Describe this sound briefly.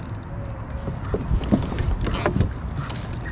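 Birds calling in short, repeated notes over a low steady background rumble.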